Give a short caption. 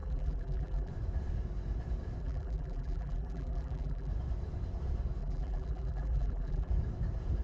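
GE ES40DC diesel-electric locomotive's GEVO-12 V12 engine idling: a steady low rumble with a faint steady hum above it.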